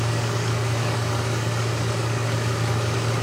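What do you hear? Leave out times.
Boxford metalworking lathe running steadily at speed, a continuous motor and drive hum.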